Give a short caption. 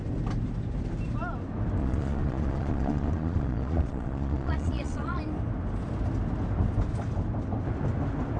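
Motorhome driving, heard from inside.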